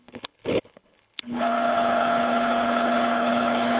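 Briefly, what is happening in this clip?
Eastwood mini lathe running with a steady motor hum as a cutting tool works a plastic rod.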